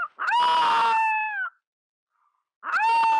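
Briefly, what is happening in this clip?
Gray wolf pup howling.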